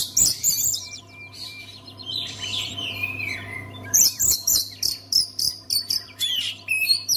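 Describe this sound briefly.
Oriental magpie-robin (kacer) singing.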